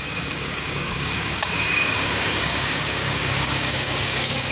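Steady low mechanical rumble, with one sharp click about one and a half seconds in.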